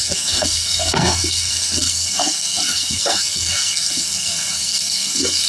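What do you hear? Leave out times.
Onion-tomato spice paste (masala) sizzling gently as it fries in oil in a pan on low flame, with scattered small pops and crackles.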